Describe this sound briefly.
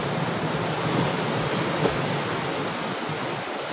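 Sea waves washing against a rocky shore, a steady rushing surf with wind buffeting the microphone.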